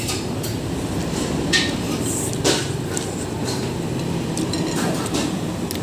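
Several short clicks of a metal fork against a plate and noodle slurps as a child eats fried noodles, over a steady hum of street traffic.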